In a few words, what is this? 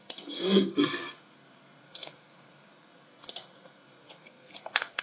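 computer mouse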